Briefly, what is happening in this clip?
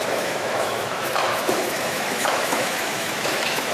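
Heavy knife chopping through a fish fillet onto a thick chopping block.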